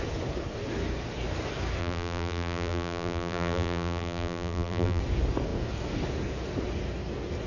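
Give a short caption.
Wind buffeting the microphone on a boat at sea, over a steady low rumble from the boat's engine and the wash of the water.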